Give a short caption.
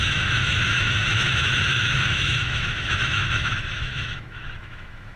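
Steady rush of wind on the microphone and tyre noise from a bicycle-mounted camera riding along a tarmac cycle path.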